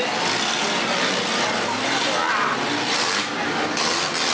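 Several small demolition derby cars' engines running and revving together over a dirt track, with one engine revving up a little after two seconds.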